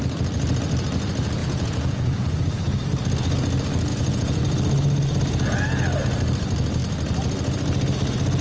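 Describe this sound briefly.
Old military-style sidecar motorcycle engine idling close by, a steady low rapid pulsing, while vintage cars drive slowly past.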